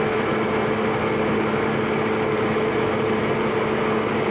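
Steady background hum and hiss with a few low, even tones, unchanging throughout.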